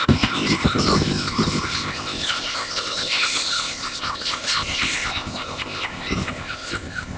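Many birds calling over one another in quick, short notes.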